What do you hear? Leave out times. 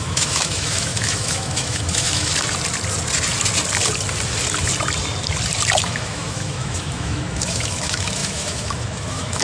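Soft sand-cement blocks being crumbled by hand into a tub of water: gritty crumbling and crunching.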